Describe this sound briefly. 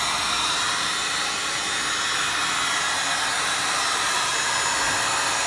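Handheld electric heat gun running steadily, its fan blowing hot air onto a fridge door's rubber seal to soften it; a steady hiss of air with a faint motor hum underneath.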